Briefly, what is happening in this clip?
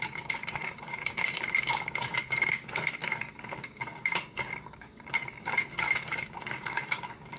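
Bar spoon stirring a few ice cubes in a glass mixing glass: continuous light clinking and rattling of ice and spoon against the glass, which rings with each tap. The cocktail is being stirred to chill it.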